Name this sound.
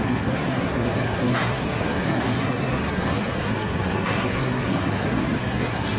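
freight train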